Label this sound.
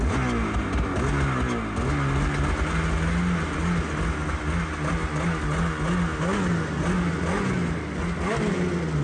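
snowmobile engine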